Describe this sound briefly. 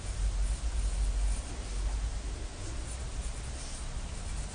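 Graphite pencil drawing on paper.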